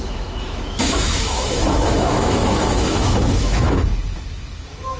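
Passenger doors of a Semboku 5000 series electric train sliding with a hiss of compressed air, heard from inside the car; the hiss starts suddenly about a second in and ends with a knock as the doors meet about three seconds later.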